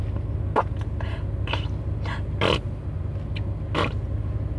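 A baby making three short vocal sounds in a car seat, the loudest about a second in, over the steady low hum of a car cabin.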